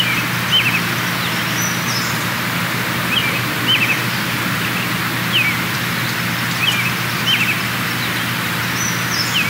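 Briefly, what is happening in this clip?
Birds chirping in the dawn chorus.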